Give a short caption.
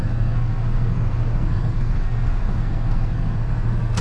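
Box truck on the move, heard from inside the cab: a steady low rumble of engine and road noise, with a few faint sharp clicks now and then.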